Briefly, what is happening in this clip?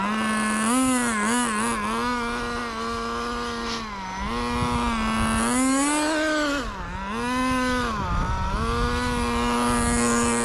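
Kyosho FW06 1/10-scale RC touring car's small nitro engine running at speed, holding a steady high pitch for stretches and repeatedly dropping and surging back as the throttle is released and reopened.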